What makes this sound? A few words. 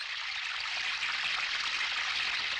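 water gushing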